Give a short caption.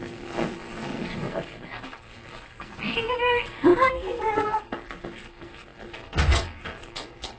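Bed-making and room sounds.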